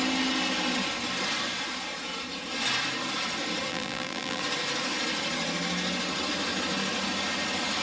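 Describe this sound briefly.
Gravel spreader truck at work: its conveyor feeds gravel out of the hopper in a steady, dense stream of noise as the truck rolls slowly forward.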